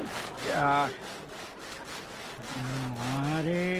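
A quick, regular swishing rub, like cloth chafing at each stride of a walk, with a man's drawn-out low call over it: a short one about a second in, and a longer one near the end that rises slightly.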